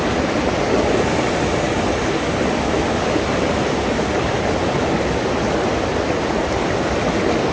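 Fast-flowing stream rushing steadily over rocks.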